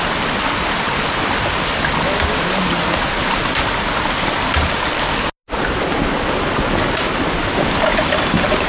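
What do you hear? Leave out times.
Steady rushing of water, with scattered light ticks.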